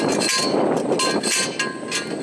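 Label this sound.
post driver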